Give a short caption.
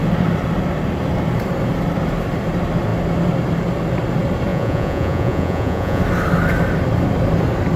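Four-wheel-drive vehicle driving steadily along a sand beach, heard from inside the cabin: an even hum of engine and tyre noise.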